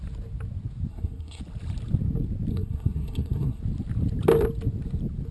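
Water lapping around a Tarpon sit-on-top kayak, with a low rumble of wind on the microphone. There is one sharp knock against the boat a little under four and a half seconds in.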